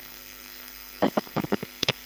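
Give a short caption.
Steady electrical mains hum.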